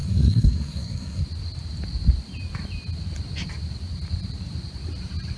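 Low, uneven rumble of wind on the microphone outdoors in a marsh, with a few faint short bird chirps about two seconds in.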